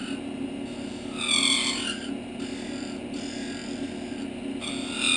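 Small wood lathe running with a steady hum while a hand-held turning tool cuts the thin spinning wood, with two louder cutting passes about a second in and again near the end. The tool is chattering against the flexing, vibrating workpiece, which leaves ridges in the cut.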